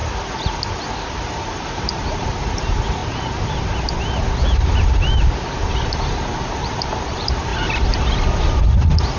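Wind gusting on the microphone in low rumbles, strongest about halfway and just before the end, over faint high bird chirps scattered throughout and a short run of soft, arched whistled notes about three and a half to four and a half seconds in.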